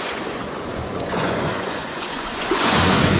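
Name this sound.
sea surf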